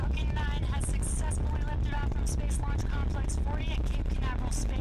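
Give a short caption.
Falcon 9 first stage's nine Merlin 1D engines heard at a distance during ascent.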